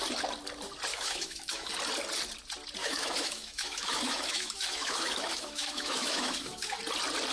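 Water sloshing and splashing unevenly in a shallow inflatable paddling pool as a baby monkey climbs in and moves through it.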